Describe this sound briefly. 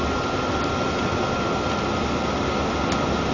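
Steady cabin noise inside a long-distance coach at highway speed: engine drone and road noise, with a thin steady whine throughout.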